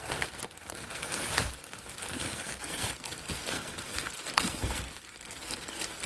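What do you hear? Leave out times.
Packaging crinkling and rustling steadily as a mailed package is opened and unpacked, with irregular sharper crackles.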